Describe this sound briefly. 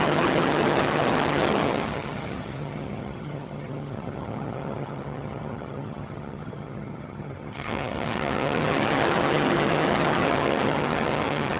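Ocean waves breaking on a sandy beach.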